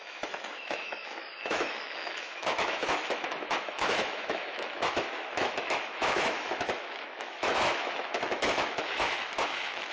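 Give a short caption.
Many fireworks and firecrackers going off together.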